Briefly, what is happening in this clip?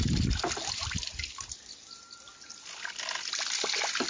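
Oil trickling and dripping from a traditional wooden lever oil press as the beam squeezes a cloth bag of seed mash, with scattered knocks from the wooden pole and plank.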